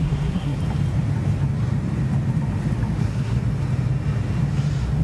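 A steady low droning hum with no distinct events.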